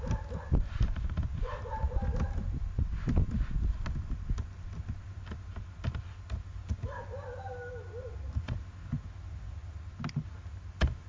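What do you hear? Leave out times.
Scattered clicks of a computer mouse and keyboard over a steady low hum.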